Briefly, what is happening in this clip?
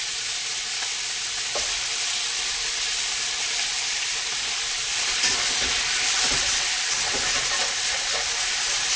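Food stir-frying in a hot pan: a dense, steady sizzle with scattered clicks and scrapes as it is stirred.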